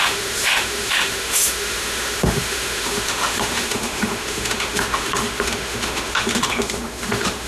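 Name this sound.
salt grinder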